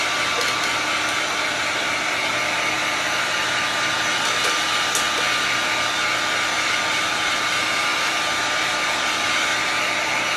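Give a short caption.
Electric heat gun running steadily, a rush of hot air with a faint steady whine, as it shrinks a plastic shrink-wrap sleeve tight around a sublimation tumbler.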